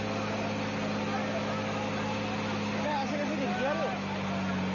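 A vehicle engine idling with a steady hum, with people's voices in the background about halfway through and again near the end.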